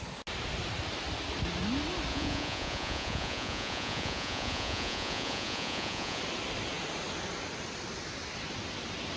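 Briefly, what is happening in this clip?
Water-wall fountain, a sheet of water falling down a wall into a pool, giving a steady rush of falling and splashing water.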